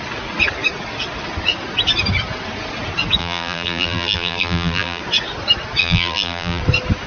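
Small birds chirping in many quick, short high calls, over a low, uneven rumble.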